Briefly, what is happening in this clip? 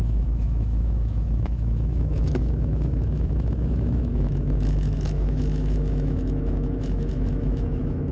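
Honda Accord Cielo driving, its engine and road rumble heard from inside the cabin.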